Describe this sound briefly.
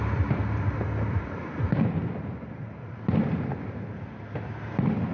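Fireworks bursting.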